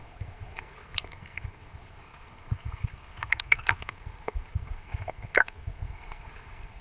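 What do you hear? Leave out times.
Underwater sound picked up by a GoPro in its waterproof housing: scattered sharp clicks and knocks at irregular intervals, over a faint low rumble of moving water.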